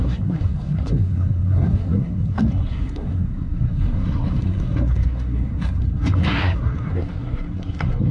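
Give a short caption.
A boat at sea, with a steady low rumble, wind on the microphone and water washing against the hull.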